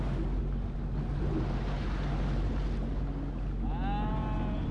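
Jet ski engines idling steadily, with water slapping the hulls and wind buffeting the microphone. About four seconds in, a short pitched call from a voice rises and then levels off.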